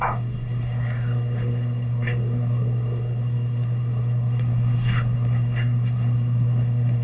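Steady low electric hum of the surface grinder's motor running. Over it come a few light clicks and knocks as the work lamp is handled: a sharp click just after the start and a short rattle near the end.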